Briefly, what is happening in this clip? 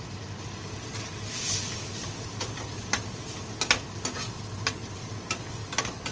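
Spatula stirring and scraping a steel frying pan of mushroom-and-onion gravy simmering with pork broth, in short clusters of clicks and scrapes against the metal. A steady low hum runs underneath.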